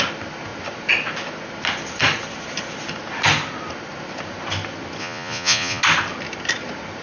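Irregular small clicks and taps of smartphone parts being handled: circuit boards set into the phone's frame and pressed into place. The loudest click comes a little under two seconds in, with a quick cluster of clicks near the end.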